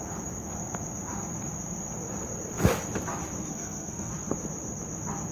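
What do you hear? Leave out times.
A cricket trilling steadily on one high note, faint behind quiet room noise.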